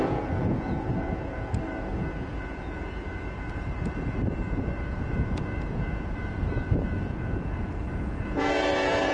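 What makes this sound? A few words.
train horn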